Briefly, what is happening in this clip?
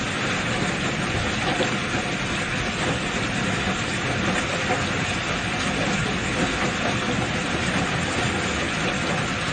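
Steady rain: an even, unbroken rushing noise.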